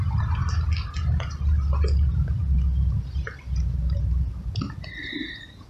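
Low rumbling noise on the microphone, coming and going, with scattered small clicks and ticks; a sharp click about four and a half seconds in is followed by a brief high chirp.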